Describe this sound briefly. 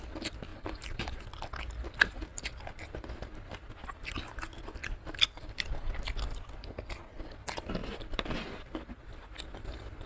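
A person chewing and biting crisp fried salted fish with rice close to the microphone: a steady run of small, irregular crunches and crackles.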